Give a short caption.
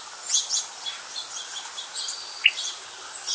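Small songbirds chirping and calling.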